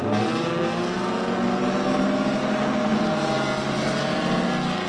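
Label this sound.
race car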